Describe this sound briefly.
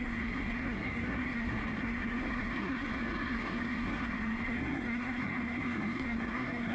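Large self-built 1:8 scale RC model of a John Deere 9560R tractor pushing sand with its hydraulic front blade: its motor and hydraulic pump run with a steady whine.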